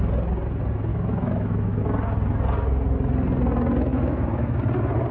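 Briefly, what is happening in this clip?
Twin-turboprop airliner (ATR 72) falling out of control, its engines and propellers giving a loud steady drone.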